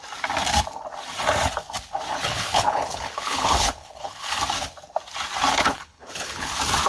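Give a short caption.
Plastic berry picker combing through bilberry bushes, making repeated rustling, scraping strokes as leaves, twigs and berries are raked into it.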